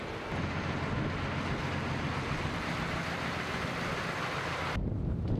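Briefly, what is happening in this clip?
Steady running of heavy machinery with a broad hiss and a low hum.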